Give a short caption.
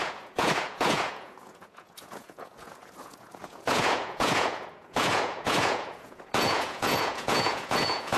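Pistol-caliber carbine fired in quick strings of shots, with steel targets ringing after some hits.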